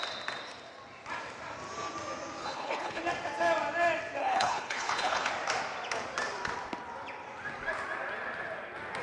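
A long, steady referee's whistle blast just after the start, then players' voices talking and shouting over basketballs bouncing on the hard court, all in a reverberant sports hall.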